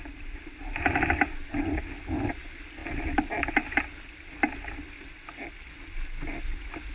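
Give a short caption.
Wind buffeting the microphone and water rushing along the hull of a sailing boat under sail, with irregular knocks and clicks throughout.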